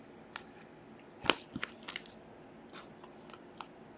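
Baseball trading cards being handled and shuffled through by gloved hands: several short, sharp clicks and snaps of card stock, the loudest about one and a half seconds in.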